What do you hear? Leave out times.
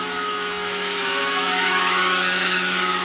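Blade mCP X BL micro RC helicopter in flight: a steady rotor buzz with the high whine of its brushless motor.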